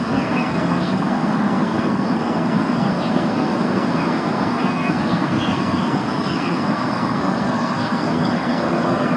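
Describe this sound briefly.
Birds chirping in short scattered calls over a steady background rush, with a thin high steady tone throughout.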